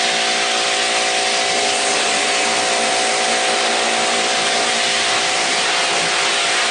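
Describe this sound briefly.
Pressure washer spraying water against the steel inside a cabinet smoker.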